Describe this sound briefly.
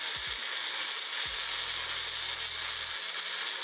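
Electric blender running steadily at full speed, blending cucumber, celery, herbs and a little water into a green smoothie.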